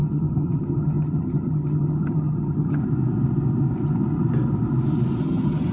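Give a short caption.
A steady low rumble throughout.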